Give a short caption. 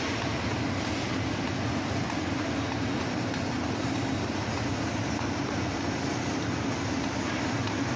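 Poultry slaughter line machinery running, a steady mechanical rumble and clatter.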